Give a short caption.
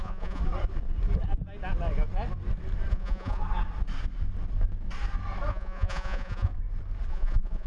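Steady deep roar of typhoon wind and storm-surge water.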